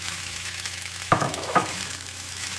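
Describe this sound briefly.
Fried rice sizzling in hot oil in a pot as it is stirred.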